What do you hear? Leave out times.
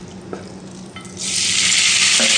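Thinly sliced beef sizzling in a hot oiled nonstick frying pan: a near-quiet pan with a few small taps.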